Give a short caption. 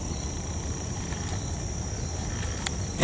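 Outdoor pond ambience.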